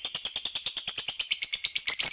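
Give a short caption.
Lovebird giving a long, unbroken 'ngekek' chatter.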